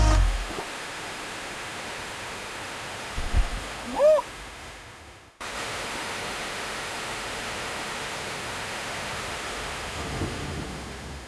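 Steady heavy rain, with low rumbles of thunder about three and a half seconds in; the rain sound breaks off briefly near the middle, then carries on evenly.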